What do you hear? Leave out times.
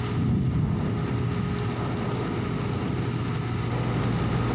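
Steady low drone of a ship's engines and machinery, with rain falling on the deck.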